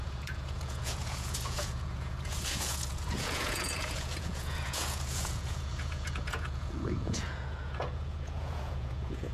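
Small single-cylinder engine of a gas minibike running steadily at an unchanging speed, with scattered light clicks and rattles.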